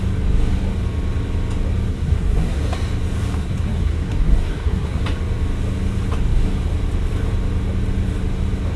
Soundscapes > Urban
As heard sitting on the number 9 bus to Southampton.
bus, Southampton, UK, transportation, transport, engine, vehicle